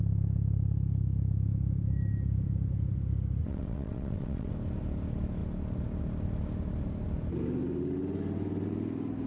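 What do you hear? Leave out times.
Performance car engines and exhausts as cars drive past one after another.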